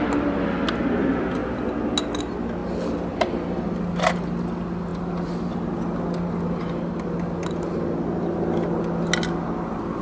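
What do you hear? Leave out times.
Scattered light clicks and taps as a 1/34-scale diecast garbage truck's plastic side-loader arm and a toy trash cart are moved by hand.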